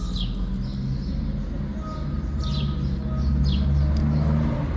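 Small birds chirping, sharp falling chirps roughly once a second, over a low rumble that swells and peaks about four seconds in.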